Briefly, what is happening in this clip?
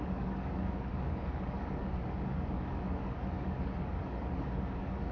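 Steady low hum under an even hiss, with no distinct clicks or knocks.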